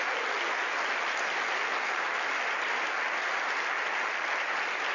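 Congregation applauding steadily.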